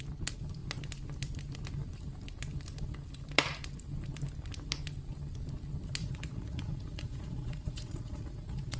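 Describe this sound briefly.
Campfire crackling: irregular small crackles over a low, steady rumble of burning, with three louder sharp pops spread through.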